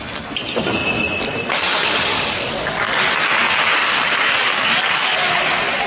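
Two sharp knocks about a half and one and a half seconds in, then scattered spectator applause and crowd noise that swells and holds through the rest.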